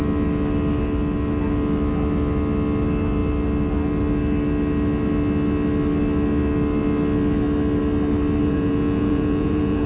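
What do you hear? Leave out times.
Jet engine noise heard inside the cabin of an Airbus A319 climbing after takeoff.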